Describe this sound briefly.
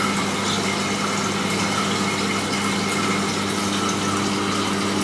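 Aquarium water circulation running: a faint, steady wash of moving water with a low steady hum underneath.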